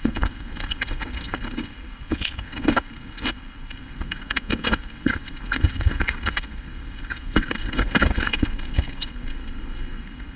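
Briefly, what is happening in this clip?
Irregular clicks and light knocks from hand disassembly: a screwdriver working the screws of a metal plate and plastic fiber-spool cover, and the parts handled and set against the bench. The clicks come scattered.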